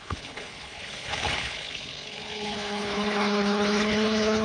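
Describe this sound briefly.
Chainsaw cutting into a red oak trunk at full throttle.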